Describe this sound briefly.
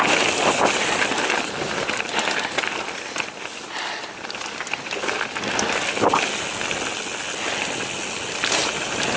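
Mountain bike rolling over a rough forest trail, rattling and knocking over bumps.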